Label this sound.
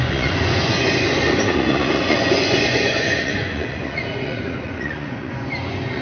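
freight train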